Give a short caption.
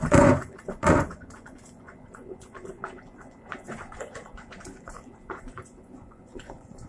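Hands adding sheets of fresh tofu skin to a pan of hot pot: scattered light clicks and taps.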